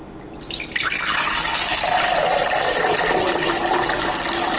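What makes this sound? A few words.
pouring liquid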